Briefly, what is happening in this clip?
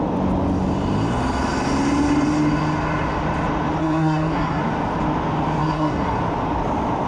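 BMW F80 M3's twin-turbo inline-six with an M Performance titanium exhaust, driven along a winding road.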